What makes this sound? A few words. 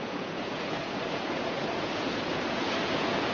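ocean surf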